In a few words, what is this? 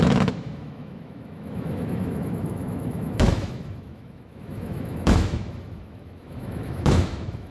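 fireworks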